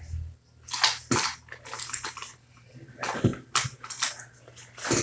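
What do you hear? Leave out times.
Hands rummaging through small belongings: rustling and light knocks and clicks of objects being moved about, in several short bursts.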